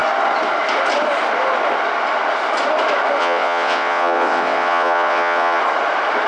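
E231-series electric train running along the track, heard from just behind the driver's cab: a steady rolling noise with a few sharp clicks as the wheels pass rail joints.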